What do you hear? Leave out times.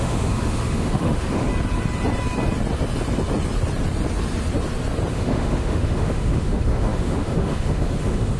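Wind buffeting the microphone over a motorcycle running steadily at road speed.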